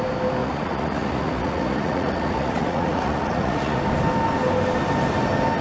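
Tatra T3 trams rolling along the rails through a curve and coming closer, growing slowly louder. A steady squeal from the wheels in the curve is held over the rumble.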